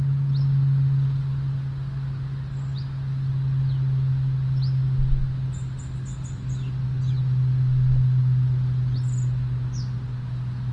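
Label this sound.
bird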